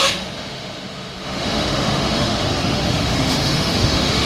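Highway traffic: an intercity coach passing close by and moving off, then a steady rush of tyres and engines as more traffic approaches.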